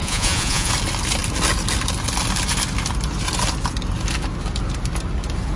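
Paper burger wrapper crinkling and rustling as a Whopper is unwrapped and lifted out by hand, with a low steady rumble underneath.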